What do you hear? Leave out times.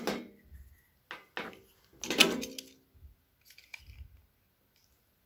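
A plastic snap-off utility knife and plastic bottle caps handled on a hard table.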